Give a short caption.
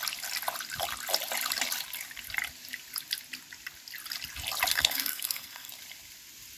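Homemade apple vinegar poured from a plastic tub into a funnel, splashing and trickling.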